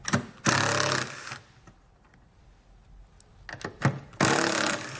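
Cordless impact driver with a 10 mm socket running in two bursts of about a second each, spinning off the two taillight mounting nuts, with a few light clicks between the bursts.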